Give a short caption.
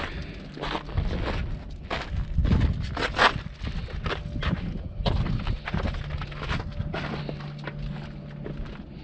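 Footsteps scuffing and crunching on sandstone and grit while walking down over rock: an irregular run of steps and scrapes.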